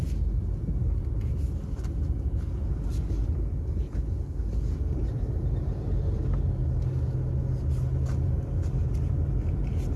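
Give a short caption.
Steady low rumble of a Hyundai Santa Fe on the move at about 33 km/h, heard from inside the cabin.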